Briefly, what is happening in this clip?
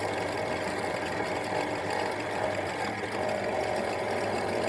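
Drill press motor running steadily with a cylindrical rotary burr spinning in the chuck, grinding a small metal ring held against it by hand.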